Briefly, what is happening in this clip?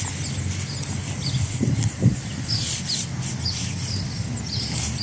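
Small birds chirping in the background, many short high chirps, over a low rustling haze.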